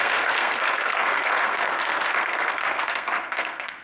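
Small audience applauding with many hands clapping, dying away near the end.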